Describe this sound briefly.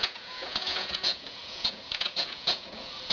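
Printer running a job.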